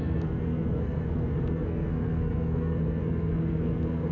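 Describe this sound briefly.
Airliner cabin noise in cruise: the steady drone of the turbofan engines and rushing airflow, with a low hum and a thin high whine held at one pitch.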